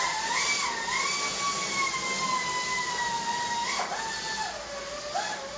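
Power tool running continuously over a strong hiss, backing out one of the last door bolts. Its whine sags and recovers as it works, dropping lower about three and a half seconds in before picking up again.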